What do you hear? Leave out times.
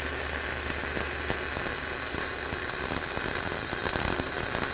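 Flux-core wire-feed arc welding overhead on a beveled steel plate: the arc runs steadily through one continuous pass along the toe of the previous weld.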